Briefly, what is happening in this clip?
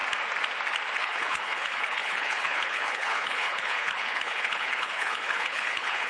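Applause from a partly filled parliament chamber: a steady clatter of many hands, with sharp single claps standing out.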